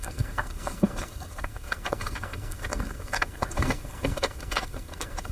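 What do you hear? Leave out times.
Scattered faint clicks and taps as a polycarbonate/ABS power-adapter case is handled and probed with a small screwdriver, hunting for how it opens. The taps come irregularly, about a dozen.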